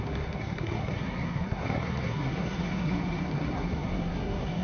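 40 hp Yanmar marine diesel engine being throttled up from idle to about 2,000 rpm. It gets louder over the first second, then runs steadily at the higher speed.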